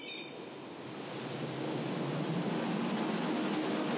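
A rushing noise that swells steadily louder, with a brief high chirp right at the start.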